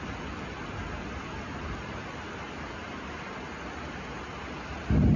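Steady rain, then about four and a half seconds in thunder breaks suddenly and loudly and keeps rumbling.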